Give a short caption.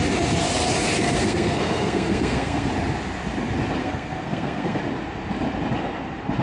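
Tokyo Metro 16000 series electric train pulling away from the platform. Its traction inverter and motors whine, rising steadily in pitch as it accelerates, over a growing wheel-on-rail rumble and clatter as the cars pass.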